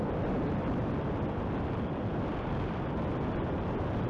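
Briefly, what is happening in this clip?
Steady, loud rush of wind buffeting a mountain bike's camera microphone on a fast descent, mixed with the rumble of the tyres on a dirt trail.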